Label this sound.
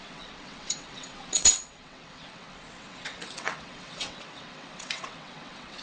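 metal clinking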